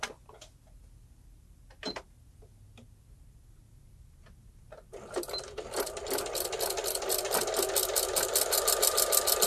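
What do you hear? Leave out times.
A few light clicks.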